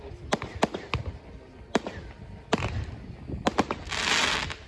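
Comet Speed Range 29-shot fireworks battery (cake) firing: a string of sharp bangs at irregular intervals, some in quick pairs. About four seconds in, a short hissing spray sounds as a glittering burst opens.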